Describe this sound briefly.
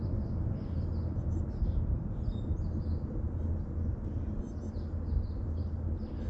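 Several small songbirds, warblers among them, giving short high chips and brief twittering notes, scattered across the whole stretch, over a steady low rumble.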